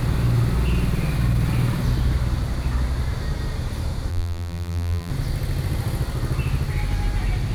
Zhongxiao St., Yingge Dist. - small Park
small Park, Bird calls, Traffic Sound
Binaural recordings
Sony PCM D50 + Soundman OKM II
Yingge District, New Taipei City, Taiwan, 20 June 2012